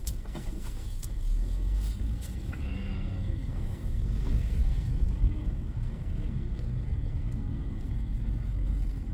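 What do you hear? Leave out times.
Car driving slowly, heard from inside the cabin: a steady low rumble of engine and road noise.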